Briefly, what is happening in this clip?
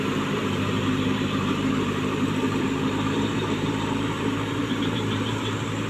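JCB backhoe loader's diesel engine running as the machine drives away with a loaded front bucket.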